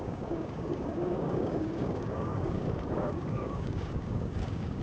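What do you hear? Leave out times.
Heavy wind buffeting on a phone's microphone while riding a two-wheeler along a road, with the rumble of the ride underneath.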